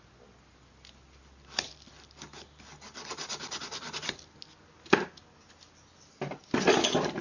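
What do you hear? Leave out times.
Sand being rammed into a small box with a wooden stick and scraped off with a metal blade: irregular taps, knocks and short scrapes.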